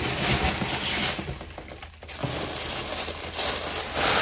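Packaging rustling and crinkling as it is handled, with a brief pause about two seconds in.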